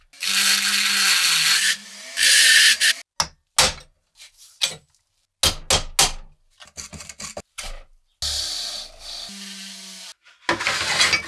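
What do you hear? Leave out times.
Rusty antique seed planter being taken apart by hand: a string of sharp metal clicks and clanks as parts are worked loose and set down, broken by a few stretches of steady hissing or rubbing noise.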